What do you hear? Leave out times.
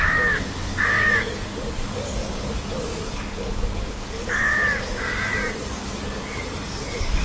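Outdoor countryside ambience fading in, with a bird giving repeated calls in runs of two or three, fainter birdsong higher up, and a faint steady low hum.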